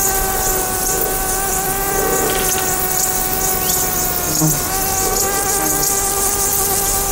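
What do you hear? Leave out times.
Insects buzzing: a steady, slightly wavering hum, with fast high-pitched chirping of insects over it.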